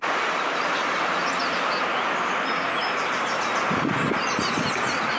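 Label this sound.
ambient noise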